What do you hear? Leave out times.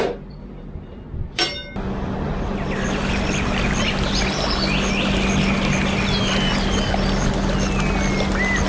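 A short rustling swish and a sharp clink.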